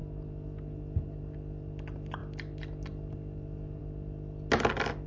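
Plastic Lego minifigures and bricks clicking and tapping as they are handled and set down on a Lego baseplate: scattered light clicks, then a louder brief clatter about four and a half seconds in, over a steady low hum.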